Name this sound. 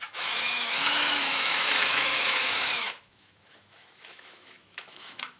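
cordless drill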